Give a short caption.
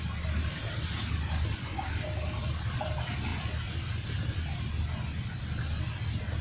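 Steady high-pitched drone of insects, over a low rumble.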